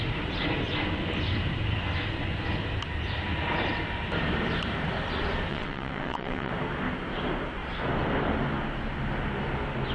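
Twin-engine jet airliners flying overhead, a steady low engine rumble: first a narrow-body twin-jet climbing out, then, after a change about four and a half seconds in, an Airbus A330 on approach with its landing gear down.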